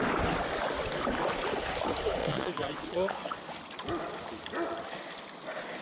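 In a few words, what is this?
kayak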